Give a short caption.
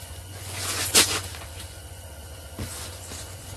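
Handling noise close to the microphone.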